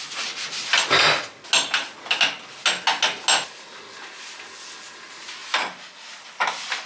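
Burner caps and grates of a glass-topped gas hob knocking and clattering as they are lifted off and set down during cleaning, with a cloth wiping over the glass between the knocks. The knocks come in two irregular runs, the first starting about a second in and the second near the end.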